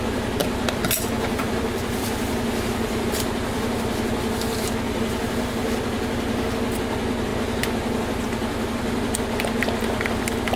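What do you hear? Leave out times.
High-efficiency top-load washing machine (agitator type) running a long spin cycle: a loud, steady hum. Over it come a few light clicks and taps of plastic pitchers and utensils being handled.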